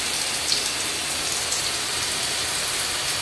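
Shower running: a steady hiss of water spray falling on hibiscus leaves.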